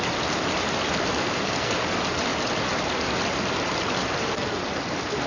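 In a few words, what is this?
flowing water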